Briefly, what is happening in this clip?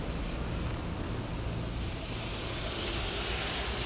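Street traffic hissing on a wet road, with wind rumbling on the microphone.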